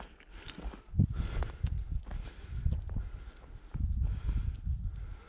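Footsteps of someone walking slowly and unevenly: a string of irregular low thumps with light crunches and ticks.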